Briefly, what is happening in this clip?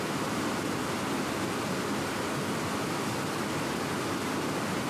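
Fast-flowing mountain river rushing over rocks and a small concrete weir: a steady, unbroken rush of white water.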